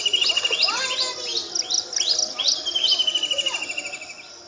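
Birds calling: a run of short notes that each slide down in pitch, about two a second, over a long, fast trilling call that breaks off about a second in and starts again.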